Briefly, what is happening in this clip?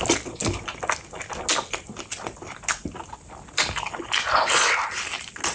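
Close-miked eating: wet, smacking chewing of mouthfuls of rice and mutton, with irregular sticky clicks as a bare hand gathers gravy-soaked rice.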